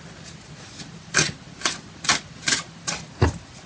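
Tarot deck being shuffled by hand: a faint run of about six short, separate card slaps, roughly two a second, starting about one and a half seconds in.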